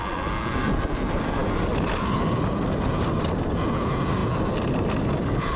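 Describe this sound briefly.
Talaria Sting electric dirt bike accelerating.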